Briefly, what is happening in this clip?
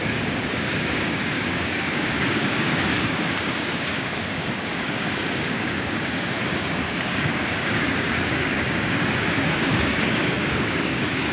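Small waves washing and breaking at the shoreline.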